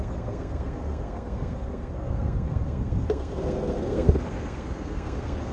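Water rushing and splashing along the hull of a J105 sailboat under way, with a steady low rumble of wind on the microphone.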